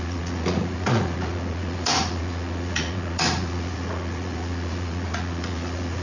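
Ramen-shop background sound: a steady low hum, with five or so sharp knocks and clinks between about a half and three and a half seconds in, and one faint click later.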